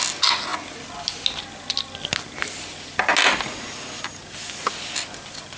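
Small hard-plastic clicks and scrapes as speedcube torpedo pieces are handled and fitted to a Dayan Lingyun cube, with a louder short rustling burst about three seconds in.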